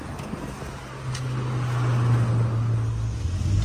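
Street traffic: a car's engine hum rises about a second in and holds, over the general noise of the road.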